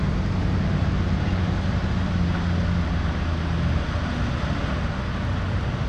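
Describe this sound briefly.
Heavy diesel machinery engine running steadily with a deep hum.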